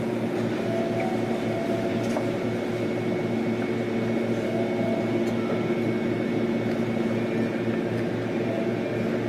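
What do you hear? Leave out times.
Steady hum inside a JR Kyushu 305 series electric train car, with fixed tones and no rise or fall in pitch.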